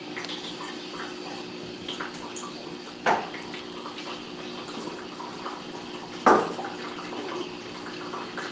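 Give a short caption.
Two Ragdoll kittens play-wrestling on a rug: scattered small scuffles, claw taps and clicks.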